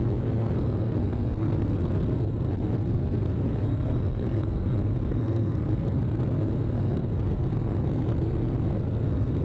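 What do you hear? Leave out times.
Steady, loud, low rumbling noise from rain on an outdoor webcam's microphone, unbroken and without distinct events.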